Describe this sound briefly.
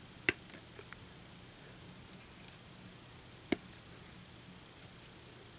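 Hobby nippers cutting a plastic model-kit part off its runner.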